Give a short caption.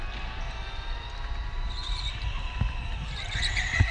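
Electric go-kart's motor whining, its pitch rising and falling with speed, with the tyres squealing through corners several times. A low buffeting rumble with small knocks runs underneath.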